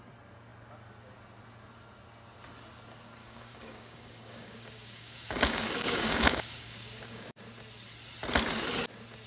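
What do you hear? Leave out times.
Steady high-pitched buzz of insects in the forest.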